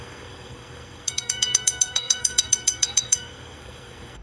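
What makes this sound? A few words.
beak on plate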